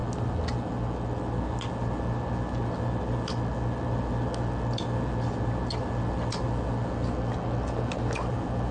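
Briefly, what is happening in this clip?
Cooked king crab shell being picked apart by hand: scattered sharp clicks and cracks of shell with some squishing of the meat, over a steady low hum.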